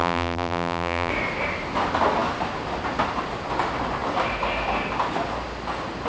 Woody House, 埔里鎮桃米里 - rain
Frog calls, rain
Zoom H2n MS+XY